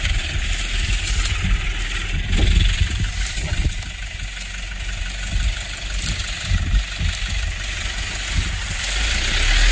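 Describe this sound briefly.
Toyota Land Cruiser KDJ120's diesel engine running as the 4x4 crawls over a steep dirt slope, with a low rumble under a steady hiss.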